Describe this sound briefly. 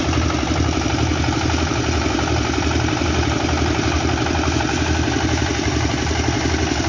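Small horizontal single-cylinder diesel engine running steadily with a fast even pulsing beat, driving a rice threshing machine while sheaves of rice are fed into it.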